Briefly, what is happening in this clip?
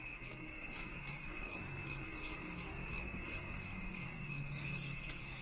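Built-in nature-sound tracks from a ZHENYEMEI sleep mask.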